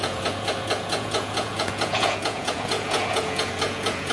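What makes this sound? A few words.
excavator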